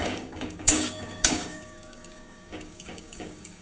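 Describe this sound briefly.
Chopped onion and tomato frying in a steel wok on a gas burner, a flat steel spatula scraping and clinking against the pan as it is stirred.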